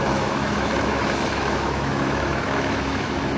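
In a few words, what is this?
engine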